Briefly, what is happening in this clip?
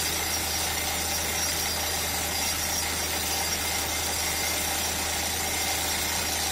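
Truck-mounted DTH (down-the-hole hammer) drilling rig drilling. Its engine runs steadily under a loud hiss of compressed air blowing rock dust out of the borehole.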